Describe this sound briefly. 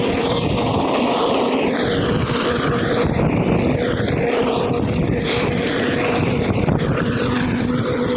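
Wind rushing over the microphone of a phone riding on a moving bicycle, mixed with the noise of highway traffic, including trucks.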